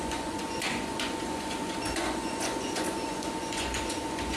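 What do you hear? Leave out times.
Computer keyboard keys clicking irregularly as code is typed, a few keystrokes sharper than the rest, over a faint steady hum.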